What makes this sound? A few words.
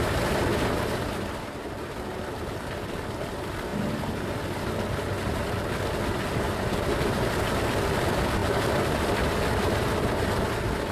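running water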